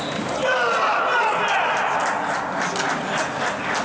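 Men's voices shouting and calling in a large echoing sports hall during a futsal match, with a sharp knock of a ball strike near the start.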